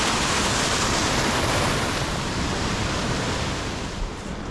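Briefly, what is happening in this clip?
Small waterfall of muddy runoff rushing over rocks into a stony stream bed, a loud steady rush.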